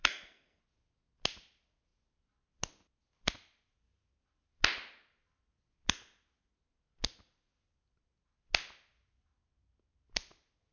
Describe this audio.
Slapping Face OWI
slapping someone or clap
indoors, or, outdoors, skin, slap